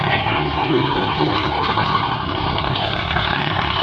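Sonalika tractor's diesel engine running steadily under load while it drives an Amar rotavator through the soil.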